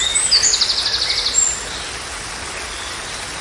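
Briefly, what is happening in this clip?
Steady rush of water from a waterfall, with songbirds singing over it in three spells of fast trills and chirps.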